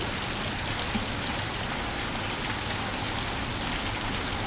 Chicago Riverwalk, Chicago, IL, USA - Vietnam Memorial Fountain